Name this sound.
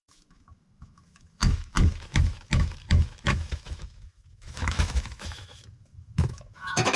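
chopping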